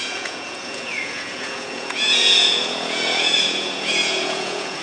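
Young macaques giving several short, high-pitched squeaks and calls, some gliding in pitch, the loudest about halfway through.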